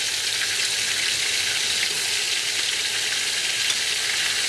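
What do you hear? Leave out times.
Golden-browned onions in hot oil sizzling in a steel pot, a steady crackling hiss that carries on from the pan's stored heat with the burner just switched off.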